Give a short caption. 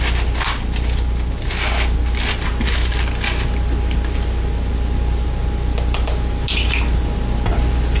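A few sharp clicks and knocks.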